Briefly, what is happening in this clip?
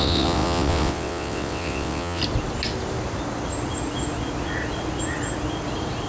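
Small songbirds chirping in short trills and twitters, faint, over steady outdoor background noise with a low hum.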